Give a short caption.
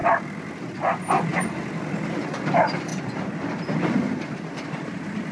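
Case 455C crawler loader's diesel engine running steadily as the machine drives up onto a tip truck's tray.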